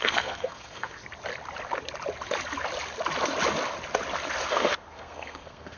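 Pond water splashing and streaming off a large round lift net as it is hauled up out of the pond. The splashing stops suddenly about four and a half seconds in.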